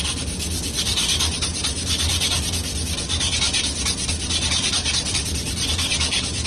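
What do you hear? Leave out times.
Emery cloth rubbed rapidly back and forth around a steel air-handler fan shaft, a continuous scratchy rasping of even strokes over a steady low hum: the shaft is being cleaned of rust and roughness so the new pulley bushing will slide on.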